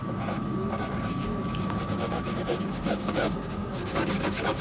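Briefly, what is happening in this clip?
Colored pencil scratching across paper in many quick, irregular sketching strokes.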